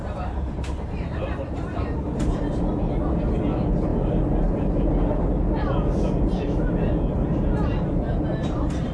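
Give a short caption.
Steady low rumble of a commuter train running on the rails, heard from inside the carriage, with scattered clicks from the track.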